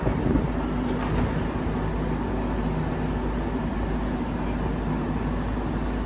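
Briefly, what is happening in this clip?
A heavy diesel engine running steadily at a constant pitch.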